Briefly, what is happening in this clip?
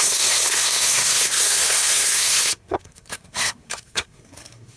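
A round hand-held abrasive puck scraped back and forth along the steel blade of a rusty crosscut saw in repeated strokes.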